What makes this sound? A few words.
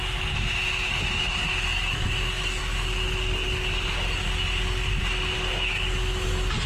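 leaf blower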